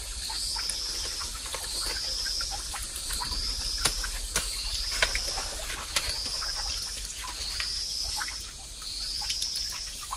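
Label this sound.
animal call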